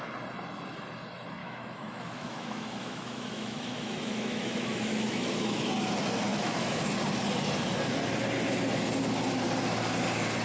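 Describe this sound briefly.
Highway traffic passing: cars, motorcycles and a bus go by in swells of road and engine noise.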